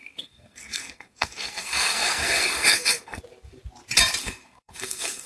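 Dry unhulled rice grains poured from a plate into a woven plastic sack, a rushing hiss for about two seconds. A single sharp knock comes about three and a half seconds in, then rustling of the plastic sacking.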